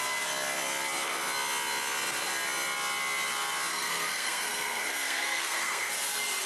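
Table saw ripping a maple board lengthwise: the blade cuts steadily through the wood over the motor's steady whine. The sound thins about six and a half seconds in.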